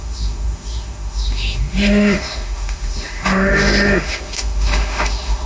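A cow mooing twice: two short calls held on one pitch, the second a little longer, about a second apart.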